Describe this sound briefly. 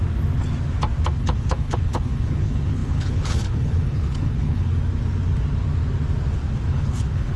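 Cleaver chopping roast pork on a thick wooden chopping block: sharp strikes.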